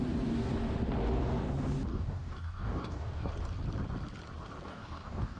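The boat's twin Mercury Verado 300 V8 outboards running steadily under way, with wind on the microphone. About two seconds in, the engine sound cuts off suddenly, leaving only wind buffeting the microphone.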